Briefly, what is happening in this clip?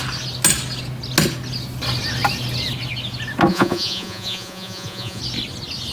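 Hammer driving nails into a wooden pole frame.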